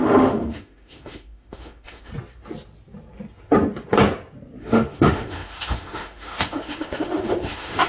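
Unpacking handling noise: the plastic base and steel frame of a Ryobi table saw knocking several times as it is tipped up onto its side, then foam packing rubbing and scraping against the saw as it is worked off the motor.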